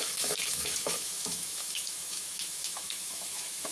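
Hot oil sizzling in a karahi as green chillies and seeds fry, with sharp crackles and pops and a wooden spoon stirring and scraping. The pops come thick in the first second and a half, then thin out to a few scattered ones over a steady sizzle.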